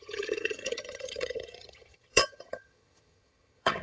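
Thick pepper purée poured from a stainless steel saucepan into a glass blender jar for about two seconds, followed by a sharp clink about two and a half seconds in and a knock near the end as the glass jar is set down on the blender base.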